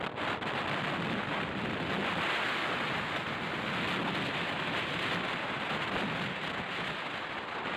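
Steady wind and road noise from a moving vehicle, with wind buffeting the microphone.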